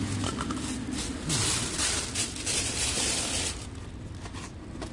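Irregular rustling and scraping handling noise, a few soft scrapes close together, growing quieter for the last second and a half.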